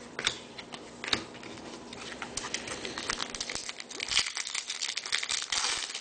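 Foil wrapper of a trading-card pack crinkling as it is handled and torn open, a dense crackle that builds from about halfway through. Two light clicks come earlier.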